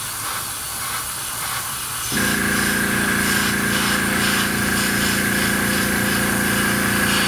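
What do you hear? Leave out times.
PS-290 airbrush spraying, a steady hiss of air and paint.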